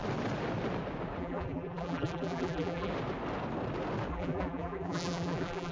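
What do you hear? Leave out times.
Thunder rumbling continuously in a thunderstorm.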